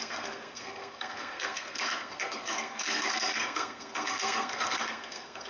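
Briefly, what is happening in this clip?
Metal highway-peg hardware clicking, clinking and rattling as the chrome peg is threaded onto its clamp bolt and turned by hand, in irregular clusters of sharp clicks with a faint metallic ring.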